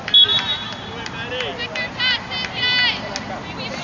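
Distant, high-pitched shouts and calls from players and spectators across a soccer field, over steady open-air background noise, with a brief loud high-pitched sound about half a second in.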